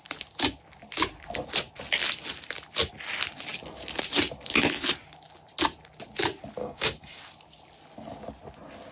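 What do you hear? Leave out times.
Glossy slime being squeezed, pressed and poked by hand, making quick irregular sticky clicks and crackling pops.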